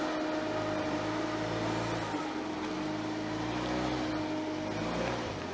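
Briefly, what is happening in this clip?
SsangYong Korando KJ 4x4 engine revving up and down over and over as it works off-road, with a steady whine running underneath.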